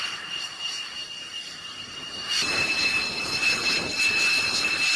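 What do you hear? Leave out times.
Jet aircraft engines running on a carrier flight deck: a high turbine whine over a rushing roar.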